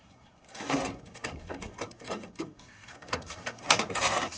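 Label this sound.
hand tools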